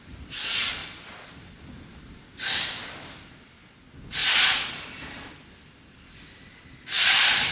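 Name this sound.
sound sculpture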